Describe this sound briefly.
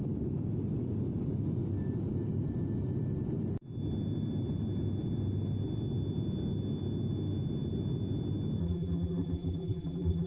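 Steady cabin drone of a turboprop airliner's engines and propellers in cruise, heard from inside the cabin.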